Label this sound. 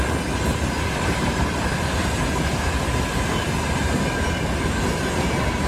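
freight train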